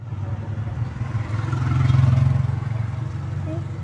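Motorcycle engine running, heard from on board. It grows louder about two seconds in, then settles back.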